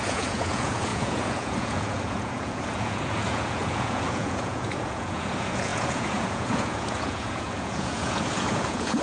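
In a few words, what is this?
lapping water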